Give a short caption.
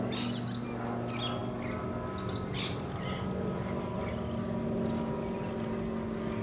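Short, high bird chirps at irregular intervals over a steady background buzz of insects.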